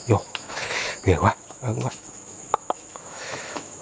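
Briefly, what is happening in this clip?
Crickets and other night insects chirring steadily in a high-pitched chorus.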